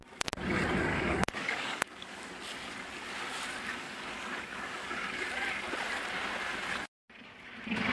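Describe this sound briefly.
Wind and sea wash aboard a boat under way.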